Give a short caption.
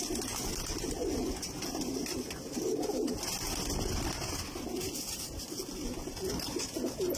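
A flock of domestic pigeons, Iraqi reds among them, cooing together in overlapping low coos.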